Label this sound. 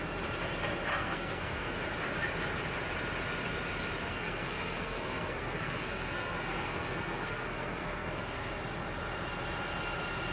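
freight train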